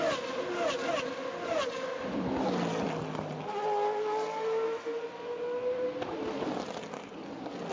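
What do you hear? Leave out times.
Formula Renault 3.5 race cars' 3.4-litre naturally aspirated V8 engines at high revs.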